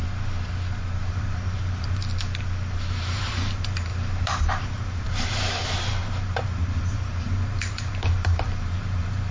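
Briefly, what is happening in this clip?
A steady low hum with scattered light clicks, taps and brief rustles as cameras are handled and set down on a plastic kitchen scale.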